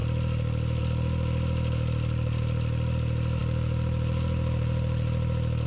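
Can-Am Maverick X3's turbocharged three-cylinder engine idling steadily, just fired up after a new STM primary clutch was fitted.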